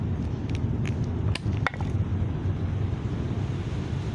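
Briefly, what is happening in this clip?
Pruning shears snipping the roots of a Phyllanthus reticulatus (ileng-ileng) bonsai stock.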